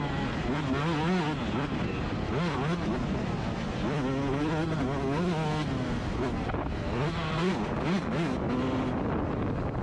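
Yamaha YZ125 two-stroke motocross engine under hard throttle, its pitch climbing and dropping over and over as it is ridden around the track.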